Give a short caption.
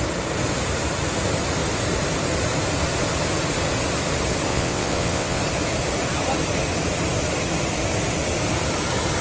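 A wide waterfall in flood with muddy water pouring over a long rock ledge, making a steady, unbroken rush like the sound of sea waves.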